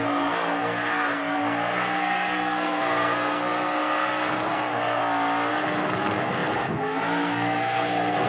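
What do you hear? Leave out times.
Supercharged V8 in a Holden Commodore held at high revs through a long burnout, the rear tyres spinning and squealing on the pad.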